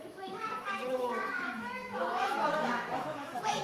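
Indistinct chatter of several people talking at once, children's voices among them, with no single clear speaker.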